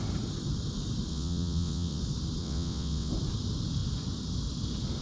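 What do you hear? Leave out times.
Steady high-pitched insect chorus, with a low background rumble underneath.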